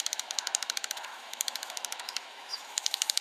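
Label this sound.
hatchet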